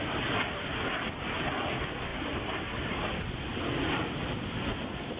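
Steady, loud traffic noise with wind rumbling on the microphone, as of motorbikes and vehicles moving through a city street.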